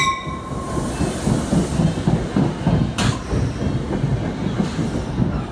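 NJ Transit Comet passenger coaches rolling past the platform as the train pulls into the station, their wheels knocking and clicking over the rail joints. A bell stroke fades away at the start, and a short sharp burst of air hiss comes about three seconds in.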